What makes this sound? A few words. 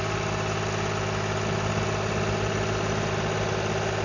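trencher engine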